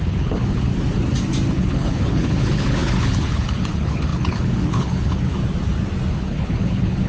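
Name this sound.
traffic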